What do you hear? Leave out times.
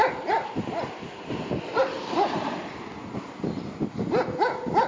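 Dogs barking repeatedly, in runs of several barks with short pauses between the runs.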